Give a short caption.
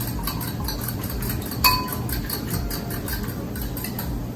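Fork beating raw eggs in a bowl, a quick run of clinks as the fork strikes the bowl's sides.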